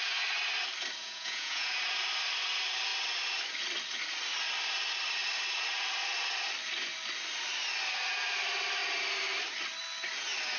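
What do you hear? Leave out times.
Cordless drill running a hole saw into a wooden block. A couple of short starts come first.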